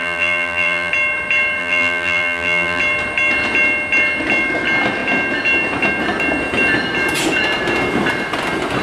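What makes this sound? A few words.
passenger train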